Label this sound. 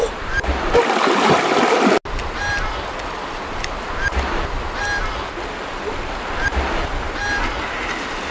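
goose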